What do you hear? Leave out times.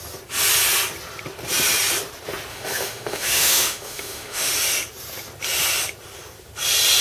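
Inflating a vinyl swim ring by mouth.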